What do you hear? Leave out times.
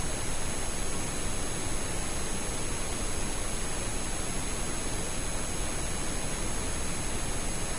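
Steady hiss with several faint constant high-pitched tones above it, unchanging throughout: background noise of an open recording microphone, with no distinct event.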